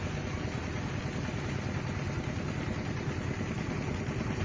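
Motorized paddy thresher running steadily, its spiked drum spinning as bundles of rice stalks are held against it to strip off the grain.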